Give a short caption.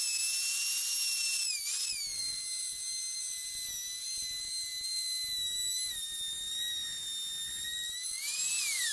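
Makita 3709 trim router cutting a groove in pine with a template guide.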